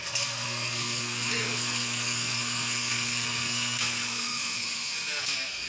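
Drill press electric motor switched on with a click, running steadily with a hum and a high whir for about five seconds. It is then switched off with another click near the end, its pitch falling as it spins down.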